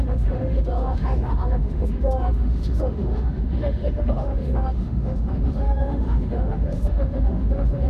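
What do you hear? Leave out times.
Cabin sound of an Airbus A321neo with Pratt & Whitney geared turbofans running, heard from inside during engine start and taxi.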